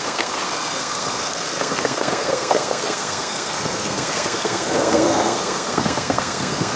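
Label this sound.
skateboard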